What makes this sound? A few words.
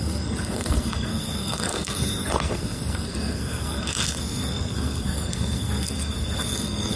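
insects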